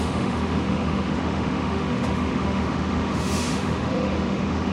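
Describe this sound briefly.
Steady low rumble of idling vehicle engines.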